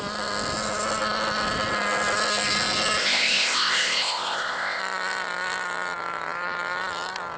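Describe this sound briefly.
Small two-stroke engine of a gas-powered RC buggy running as it drives, its pitch rising and falling as the throttle is opened and closed.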